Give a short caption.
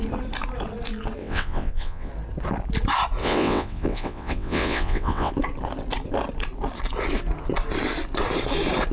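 Close-miked eating of braised chicken drumsticks: wet chewing, lip smacking and meat being torn from the bone, with irregular sharp clicks and crunches throughout and a few louder wet smacks.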